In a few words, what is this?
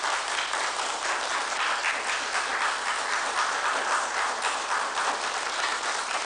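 applause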